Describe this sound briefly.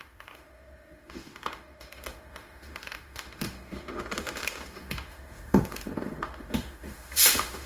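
Plastic pry tool working the switch panel out of a Mercedes door armrest: a string of sharp plastic clicks and cracks as the panel's retaining clips let go, with scraping and fumbling between them.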